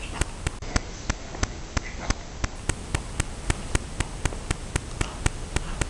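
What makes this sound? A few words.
recording noise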